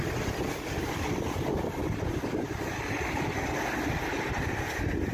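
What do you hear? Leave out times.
Wind buffeting the phone's microphone in a loud, uneven rumble, with street traffic noise behind it.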